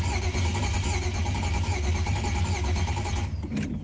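Chevy 5.3 LM7 V8 in the swapped Dodge Dakota firing on its first start under new Holley Terminator X fuel injection, then running loudly. A brighter, higher layer over the engine stops about three and a half seconds in, while the engine's low running note carries on.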